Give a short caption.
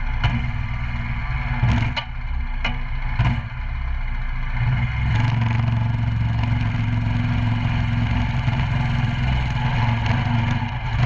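Coleman CT200U mini bike's 196cc single-cylinder engine running while the bike is ridden.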